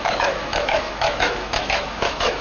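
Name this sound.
horse hooves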